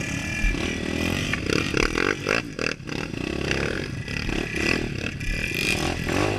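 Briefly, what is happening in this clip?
Honda dirt bike's engine revving up and easing off over and over while being ridden.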